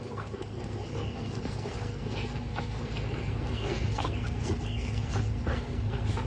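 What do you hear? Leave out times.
Cane Corso dogs moving about close by: scattered small scuffs and short dog noises.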